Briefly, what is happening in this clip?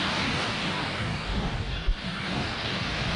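Small waves washing onto a sandy beach in repeated surges.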